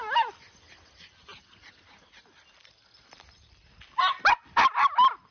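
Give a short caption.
Miniature schnauzers barking in short, sharp calls.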